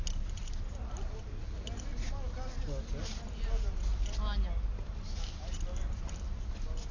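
Background chatter of several people talking quietly, with scattered light clicks and a steady low rumble underneath.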